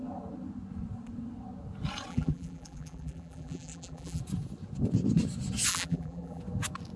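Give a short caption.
Spray bottle of horse-hair detangler spritzed into a horse's tail.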